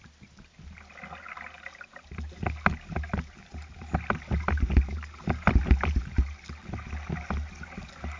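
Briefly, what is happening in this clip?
Small waves lapping and slapping against a kayak's hull, over a low, gusty rumble of wind on the microphone.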